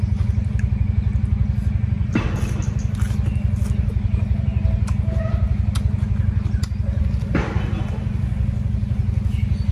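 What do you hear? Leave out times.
A small engine running steadily with a low drone.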